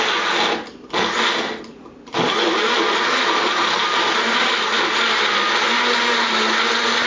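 Magic Bullet blender blending a smoothie: two short pulses in the first two seconds, then a steady run from about two and a half seconds in.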